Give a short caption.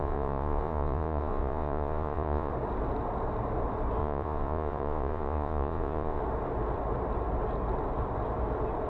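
A car driving at steady speed on asphalt, heard from inside the cabin: a continuous even rumble of tyre and engine noise.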